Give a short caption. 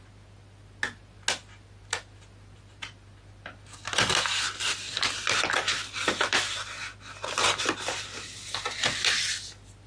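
A sheet of paper being handled, unfolded and refolded.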